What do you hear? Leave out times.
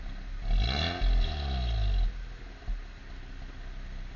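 Mazda RX-8's rotary engine at the tailpipe, idling.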